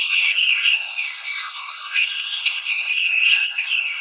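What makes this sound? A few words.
birds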